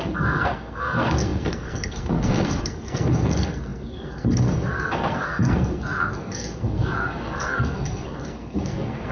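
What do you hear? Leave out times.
A towel slapping and swishing against long wet hair as it is beaten and flipped dry, in a quick, irregular run of sharp swats.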